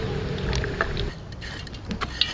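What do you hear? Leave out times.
Metal spatula stirring and tossing crispy fried shallots in a woven bamboo basket: a dry crackling rustle with scattered sharp taps and clicks.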